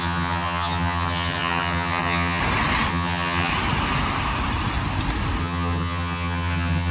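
Road traffic running steadily, with a heavier low rumble swelling near the end.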